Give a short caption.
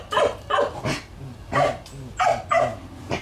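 A dog barking in short, sharp barks.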